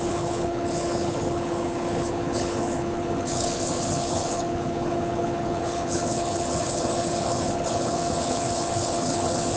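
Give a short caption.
240-grit abrasive paper held by hand against a turned wood vase spinning on a lathe: a hissing rub that comes and goes in strokes.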